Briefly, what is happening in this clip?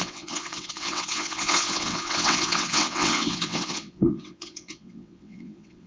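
Clear plastic packaging crinkling and rustling as hands open a packaged sabiki rig and slide its foam winding cards out, with a few sharp knocks along the way.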